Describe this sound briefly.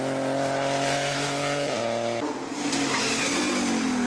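Rally cars run one after another through a tight bend, their engines revving hard: the engine note steps between gears, dips under braking and climbs again as each car accelerates away. The sound breaks off with sudden cuts several times as one car gives way to the next.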